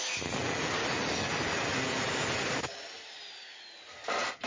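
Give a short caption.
Angle grinder with a cutting disc cutting through a galvanized light-steel C-channel.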